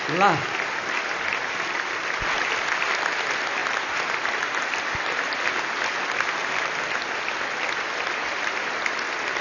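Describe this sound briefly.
A large assembly of parliamentarians applauding at length.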